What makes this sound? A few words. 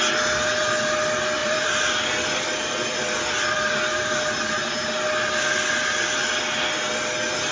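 air duster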